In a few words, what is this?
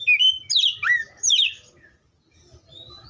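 magpie-robin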